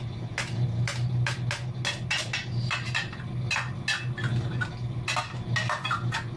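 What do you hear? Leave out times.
A wooden spoon and pan scraping and tapping against a steel tray as hot peanut-caramel mixture is poured out and spread flat.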